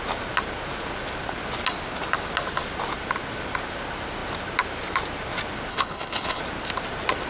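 Irregular sharp clicks and ticks, about eight of them at uneven spacing, over a faint steady hiss. The loudest comes about two seconds in.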